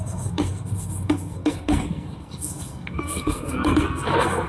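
Chalk writing on a blackboard: scattered sharp taps as strokes begin, with a longer scratching stretch from about three to four and a half seconds in.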